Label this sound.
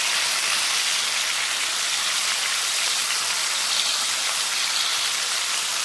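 frying chicken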